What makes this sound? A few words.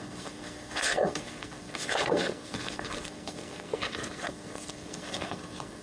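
paper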